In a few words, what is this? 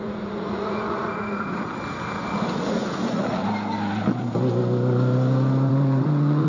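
rally car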